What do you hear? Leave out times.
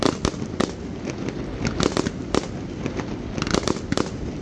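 Fireworks display.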